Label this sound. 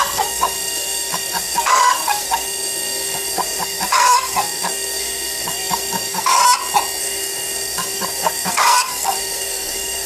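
chicken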